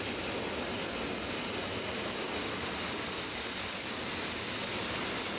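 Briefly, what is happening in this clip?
Container flat wagons of an intermodal freight train rolling past over the rails.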